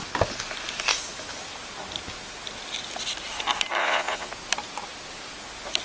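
A hardcover picture book being handled, closed and turned over: soft rustling and page noises, with a sharp tap about three and a half seconds in and another near the end.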